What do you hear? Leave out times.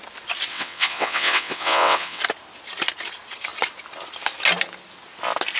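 Split kindling sticks set down one at a time on a steel tent stove's top and its folding wire side rack: wood knocking and clattering on metal in about a dozen irregular knocks.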